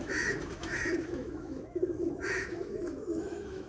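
Domestic pigeons cooing quietly and continuously in the loft, with a few short higher-pitched sounds about half a second, one second and two and a half seconds in.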